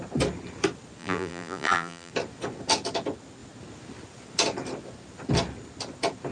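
Scattered light clicks and taps of a sewing machine's bobbin case being fitted and pressed into its bobbin housing, the sharpest about one and a half seconds in and just before the end.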